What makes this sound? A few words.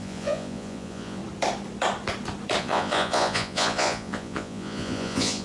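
hands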